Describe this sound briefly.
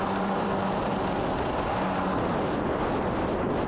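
2017 Kawasaki SX-R 1500 stand-up jet ski's four-stroke four-cylinder engine running at steady speed, over the rush of water and spray along the hull.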